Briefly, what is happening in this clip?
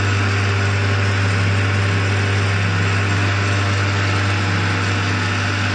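Metal lathe running with a steady hum while turning a tractor rear axle shaft.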